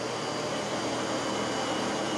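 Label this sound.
vacuum cleaner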